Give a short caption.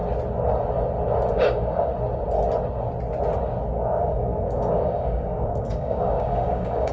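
Handheld fetal Doppler's speaker giving a steady whooshing static, broken by irregular scratchy clicks as the probe moves over the gel. The signal is not yet a clear heartbeat tone while the probe searches for the baby's heartbeat.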